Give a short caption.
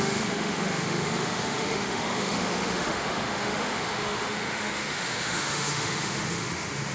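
Road traffic passing on a wet street: car and motorbike engines running, with tyre hiss.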